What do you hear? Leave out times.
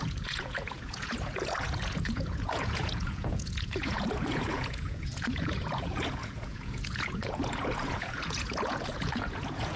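Kayak paddling.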